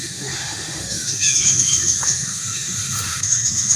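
Outdoor ambience: small birds chirping in quick high runs over a steady low rumble.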